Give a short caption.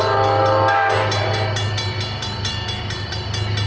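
Diesel commuter train approaching on the Danbury branch.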